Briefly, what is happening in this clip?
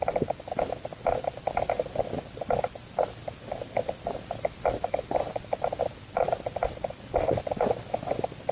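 Mountain bike rattling and clattering over a rough, rocky dirt trail: a faint, irregular stream of small knocks and clicks.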